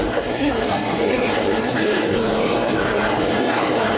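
Crowd chatter: many people talking at once in a large hall, a steady mix of overlapping conversations with no single voice standing out.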